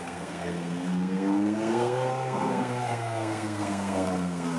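Ferrari F430's V8 exhaust as the car drives past. The engine note climbs in pitch as it comes on, then drops sharply about halfway through as the car passes and pulls away.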